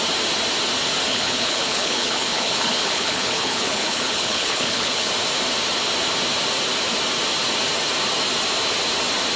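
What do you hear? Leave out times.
Home-built gas turbine jet engine with an afterburner tube fitted, running steadily: a loud rushing roar with a steady high turbine whine.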